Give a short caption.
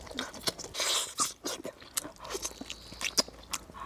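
Close-miked eating: biting, gnawing and chewing tender braised donkey-hoof meat off the bone, with lip-smacking and many irregular short clicks.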